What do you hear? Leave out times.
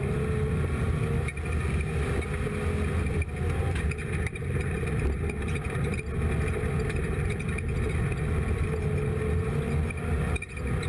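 Race car engine running hard at high revs, heard from inside the car.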